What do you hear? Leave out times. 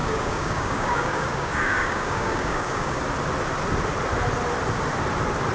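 Heavy rain falling steadily on leaves, potted plants and a plastic tarp, an even, loud hiss.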